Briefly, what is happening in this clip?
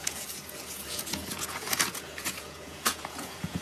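Gift wrapping paper crinkling, rustling and tearing as a present is unwrapped by hand.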